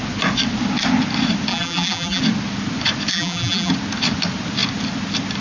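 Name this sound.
threaded cap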